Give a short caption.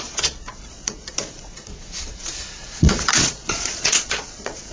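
Hands working a skin banjo head down onto the rim and hoops: irregular clicks, taps and rustling, with a few heavier knocks.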